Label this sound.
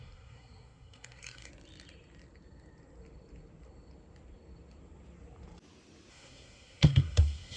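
glass dish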